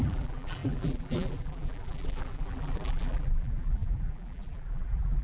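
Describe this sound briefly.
Wind buffeting the camera microphone as a heavy, fluctuating low rumble.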